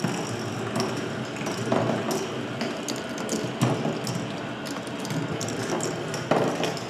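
K'NEX ball machine running: plastic gears and moving parts clattering with dense, irregular clicking, and a few louder knocks of plastic balls along the track.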